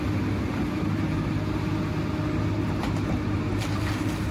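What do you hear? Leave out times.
A Komatsu tracked excavator's diesel engine runs steadily while its bucket breaks up a wrecked wooden boat hull of marine ply and hardwood, with repeated cracks and crunches of splintering timber throughout.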